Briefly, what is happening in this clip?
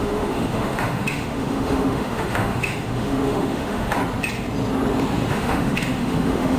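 Packmate C350-HL flow wrapper running.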